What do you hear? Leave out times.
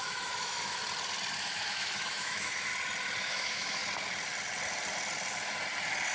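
A steady background engine hum.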